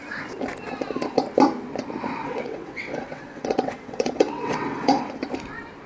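Screwdriver driving a small screw into a thin stainless steel bowl, with irregular metallic clicks and knocks as the bowl and tool are handled. Two sharp knocks stand out, about a second in and about four and a half seconds in.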